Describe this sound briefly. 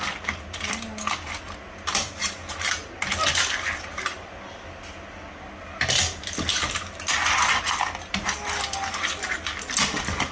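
Hard crab and prawn shells clattering against a metal pan and a metal spatula as the cooked seafood is stirred and turned: a rapid, irregular run of clicks and knocks over a steady low hum.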